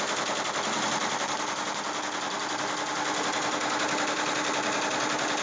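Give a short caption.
Tajima multi-head embroidery machine stitching, its needles clattering in a rapid, steady rattle over a faint steady hum.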